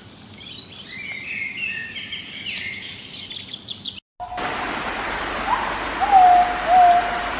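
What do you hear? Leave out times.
Spliced stretches of forest ambience. First, birds chirping over a steady high insect drone.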